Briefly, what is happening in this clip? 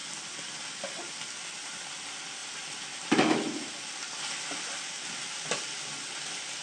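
Strips of liver frying in hot oil in a metal frying pan, a steady sizzle, as sliced onion is added.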